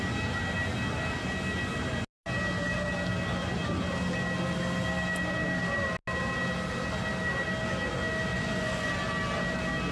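Steady machine noise at an airport apron: a low drone under a high, steady whine, typical of aircraft turbines and ground equipment running. The sound cuts out briefly twice.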